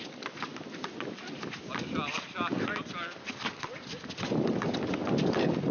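A basketball being dribbled on an outdoor hard court, with sharp bounces, under players' voices calling out. The activity grows louder in the last second or two.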